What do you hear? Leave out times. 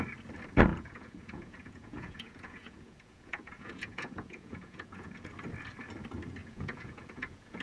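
Crabs' legs and claws clicking and scraping on the wire mesh of a crab trap and its bait cage, heard underwater. The ticks come at irregular times.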